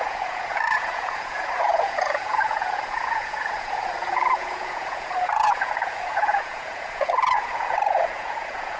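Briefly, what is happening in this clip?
A large flock of sandhill cranes calling.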